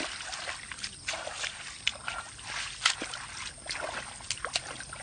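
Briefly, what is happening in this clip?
Hands and bare feet splashing and sloshing in shallow muddy water as a man gropes through the mud for fish, with irregular short wet splashes.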